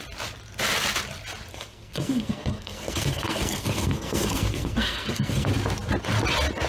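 Cardboard box and plastic packaging being handled: irregular rustling and crinkling with scattered sharp clicks.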